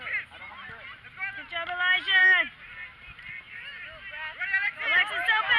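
Several high-pitched voices shouting and calling over one another across a youth soccer field, growing busier and loudest near the end.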